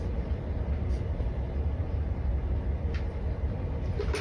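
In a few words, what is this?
room tone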